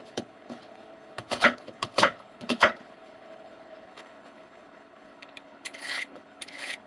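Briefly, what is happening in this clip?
Chef's knife cutting an onion on a wooden cutting board: sharp knocks of the blade on the board, coming in irregular clusters with pauses between.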